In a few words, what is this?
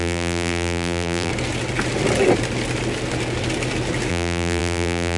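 windshield wiper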